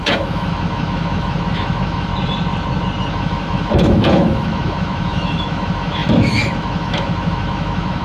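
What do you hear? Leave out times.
Scattered knocks and clunks of handling as the crane's wired remote controller is put away, two of them with a brief squeak, over a steady low hum.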